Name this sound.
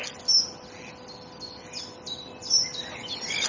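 bird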